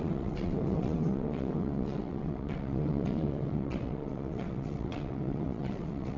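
Class 345 Elizabeth line electric train approaching from a distance: a steady low rumble with scattered light clicks.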